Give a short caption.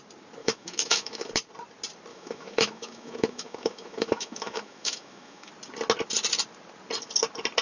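K'NEX plastic rods and connectors being pressed and snapped together by hand: faint, irregular clicks and snaps, some coming in quick runs.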